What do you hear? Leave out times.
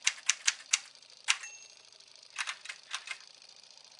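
Manual typewriter keys striking the paper in quick runs of a few strokes each.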